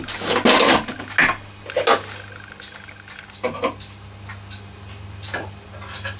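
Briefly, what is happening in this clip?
Metal clinks, taps and knocks from a small brass toy steam engine being handled and set up by hand.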